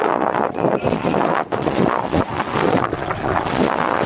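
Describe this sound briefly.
Wind blowing across the microphone, a loud, steady rushing noise.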